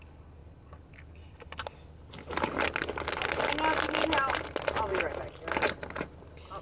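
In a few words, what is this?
crunching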